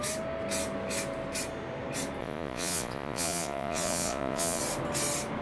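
Aerosol spray-paint can sprayed in short hissing bursts, several quick ones in a row, then a few longer sprays over the second half.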